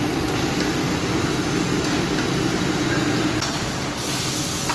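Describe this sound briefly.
Long steel spatula stirring a large batch of carrot halwa in a steel karahi, with a few short knocks of the spatula against the pan, over a steady hum.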